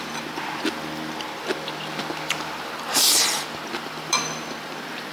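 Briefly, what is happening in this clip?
Spoons and utensils clinking against bowls and dishes during a meal.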